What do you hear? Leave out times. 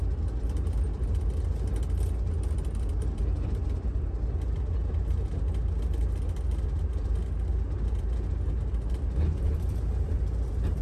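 Motorhome driving at road speed, heard from inside the cab: a steady low rumble of engine and tyre noise.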